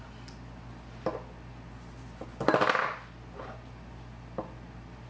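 Lip balm being handled and applied: light clicks from the tube and cap, and near three seconds in a short, louder smacking sound as the lips press together over the balm.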